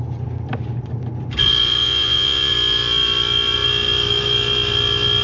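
True T-23F reach-in freezer's compressor kicking on after a click about one and a half seconds in, then running loud and steady with a high whine over a lower drone. This is the start-up noise the technician puts down to the compressor starting to go out, a little weak, with the system charged slightly under.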